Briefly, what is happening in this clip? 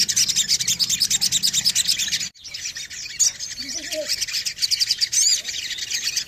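Male olive-backed sunbird (sogon) singing long runs of rapid, high-pitched twittering trills with short breaks.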